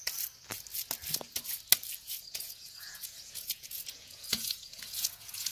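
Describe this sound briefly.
Wet straw-mixed clay squelching and crackling under bare hands as it is pressed and smoothed onto the rim of a mud tandoor wall.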